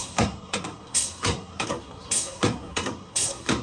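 A series of sharp clacks from a chiropractic table, roughly one every half second to a second, as the chiropractor presses down on the patient's upper chest.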